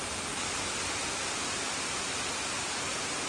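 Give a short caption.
Heavy rain falling on a tin roof: a steady, dense hiss.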